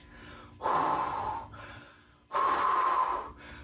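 A person taking two deep breaths, each about a second long, sounding like Darth Vader.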